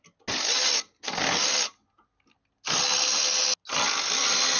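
Cordless power ratchet spinning a socket on an extension to back out a bolt under the hood, in four runs: two short ones, then a longer one, then a long run to the end.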